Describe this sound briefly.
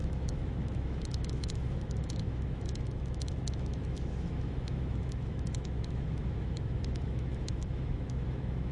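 Steady low drone of a car's engine and tyre noise, heard inside the cabin while driving at road speed, with scattered light ticks of raindrops striking the windscreen.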